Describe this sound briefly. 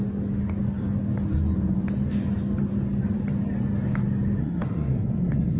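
A steady low hum.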